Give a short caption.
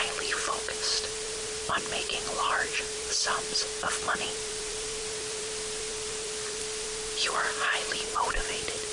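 Whispered affirmation phrases in three runs, over a steady tone near 432 Hz and a constant hiss of noise.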